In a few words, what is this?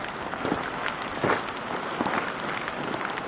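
footsteps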